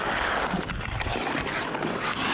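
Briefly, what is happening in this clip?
Ice skate blades scraping and carving across outdoor rink ice, a steady rushing hiss that rises and falls, with a few sharp clicks.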